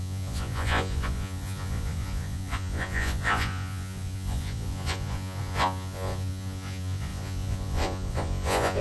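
Scattered clicks and knocks of wiring clips and a sensor bracket being unclipped and handled under a van, the sharpest knock about three and a half seconds in, over a steady low hum.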